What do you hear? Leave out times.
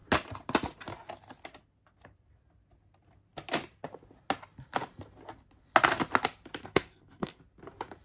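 Plastic VHS clamshell cases clacking and rattling as they are picked up, handled and set down: irregular clicks and knocks in short clusters with quiet gaps between.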